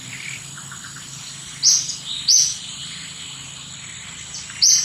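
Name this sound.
bird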